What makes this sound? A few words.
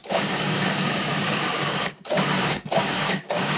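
food processor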